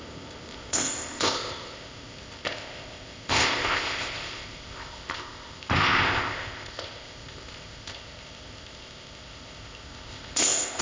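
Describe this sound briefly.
A basketball bouncing and thudding on a hardwood gym floor, with sharp sneaker squeaks, all echoing in a large sports hall.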